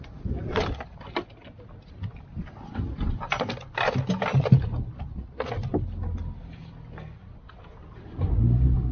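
A freshly landed mahi-mahi thrashing on a boat deck: a run of irregular knocks, slaps and clatters, with a low rumble coming up near the end.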